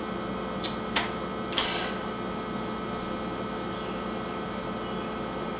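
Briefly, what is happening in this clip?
Room tone: a steady electrical hum and hiss.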